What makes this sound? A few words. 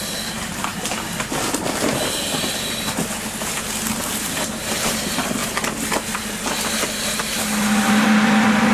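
angle grinder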